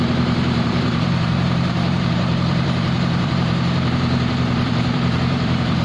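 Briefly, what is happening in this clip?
Diesel engine of a JCB pick-and-carry mobile crane running steadily at idle, a continuous low engine drone.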